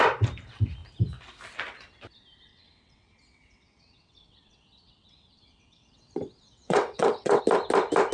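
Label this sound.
knife chopping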